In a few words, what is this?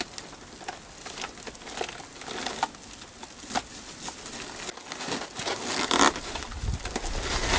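crunching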